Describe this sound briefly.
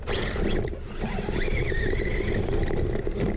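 Onboard sound of an RC off-road buggy racing on a dirt track: the motor whines up and down in pitch with the throttle over a heavy rumble of tyres, dirt and wind on the car-mounted microphone.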